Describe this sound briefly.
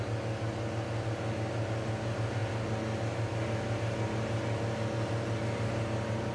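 New Holland T7060 tractor's 6.7-litre FPT six-cylinder diesel running flat out under heavy load on a PTO dynamometer, making about 230 hp and pulled down slightly as the load builds. It is a loud, steady drone.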